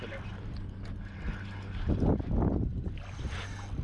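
Indistinct voices about two seconds in, over wind and water noise and a steady low hum.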